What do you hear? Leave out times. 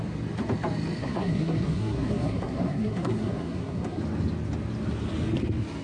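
Screwdriver and small parts clicking and tapping against the metal and plastic of a refrigerator's freezer compartment, a string of small irregular knocks over a steady low background rumble.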